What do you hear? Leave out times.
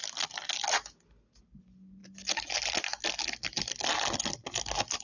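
Foil wrapper of a baseball card pack crinkling and tearing as it is ripped open by hand. It comes in two bouts of crackling.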